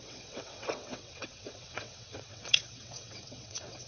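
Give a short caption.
Close-up mouth sounds of someone eating fried chicken and rice by hand: chewing with irregular sharp crunches and wet mouth clicks, some louder bites standing out, over a faint steady hum.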